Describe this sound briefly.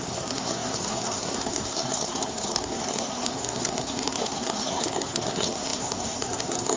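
A stream of hot tap water pouring steadily into a plastic tub of dry instant noodle blocks, filling it.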